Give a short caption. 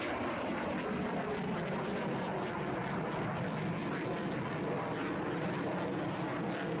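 Dassault Mirage 2000D fighter jets' SNECMA M53 engines running loud and steady in a flying display, with the afterburner lit.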